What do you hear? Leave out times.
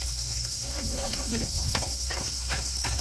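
A Doberman lapping water from a bowl.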